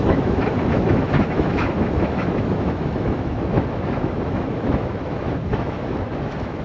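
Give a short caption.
Vehicle driving on a dirt forest road.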